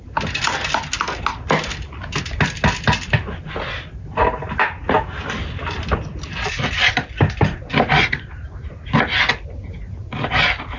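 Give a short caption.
Irregular knocks and clicks of kitchen work.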